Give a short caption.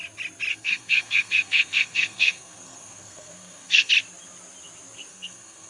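White-throated kingfisher calling.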